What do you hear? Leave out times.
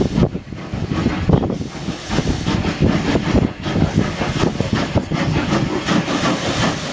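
Southern Railway unrebuilt West Country Pacific 34092 City of Wells working a passenger train past under power, its three-cylinder exhaust beating in a rapid, even rhythm over the hiss of steam.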